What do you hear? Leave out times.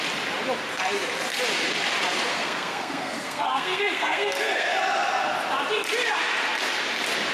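Inline hockey play: repeated sharp knocks and thuds of sticks and puck striking each other, the floor and the rink boards, scattered through the whole stretch, with voices in the background.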